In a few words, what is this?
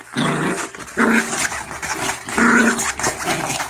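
dog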